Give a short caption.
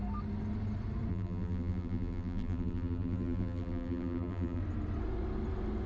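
CAT Terragator fertilizer spreader's engine running under way, heard from inside its cab as a loud, steady rumble.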